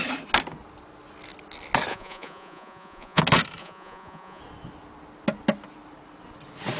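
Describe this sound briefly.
An old wooden sewing-machine case being handled: irregular knocks, taps and scrapes of wood.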